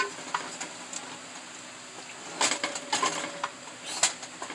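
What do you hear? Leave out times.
A spoon stirring chicken and spinach curry in a metal pot, scraping and knocking against the pot several times over a steady sizzle from the cooking curry.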